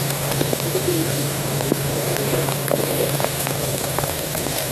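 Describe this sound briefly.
Steady rain falling on vegetation and muddy puddles, with scattered sharp drop taps.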